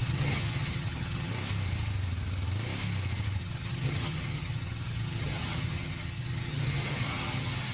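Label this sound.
motorcycle engine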